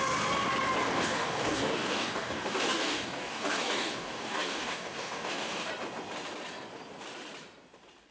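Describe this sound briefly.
Diesel locomotives of a loaded BNSF coal train running past.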